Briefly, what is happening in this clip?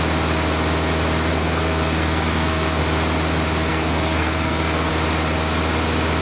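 Cessna single-engine piston airplane's engine and propeller droning steadily in cruise, heard from inside the cabin.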